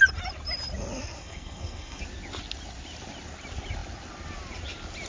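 Two short, sharp animal calls in quick succession at the very start, then faint bird chirps over a quiet outdoor background.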